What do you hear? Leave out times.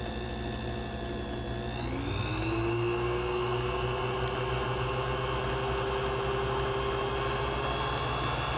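Watchmaker's lathe motor running with a steady whine and low hum while a steel watch screw spins in its collet against a hand-held abrasive stone, slowly grinding the flat screw head toward a dome.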